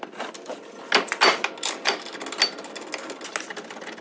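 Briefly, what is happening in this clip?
Irregular metallic clinks, clicks and knocks of hand tools and brake parts as a brake rotor is fitted onto a front wheel hub and the caliper is bolted back on with a ratchet.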